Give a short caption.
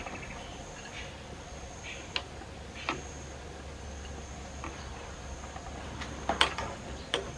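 Tropical outdoor ambience: a steady high-pitched insect drone.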